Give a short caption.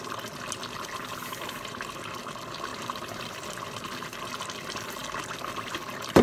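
Ground beef and sausage sizzling as they brown in an enamel-lined cast iron pot, being stirred and broken up with a hamburger chopper. The sizzle runs steadily.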